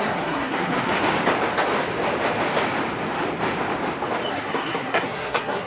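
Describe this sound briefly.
New York City subway train running on the Culver Line, its wheels clattering over the rail joints.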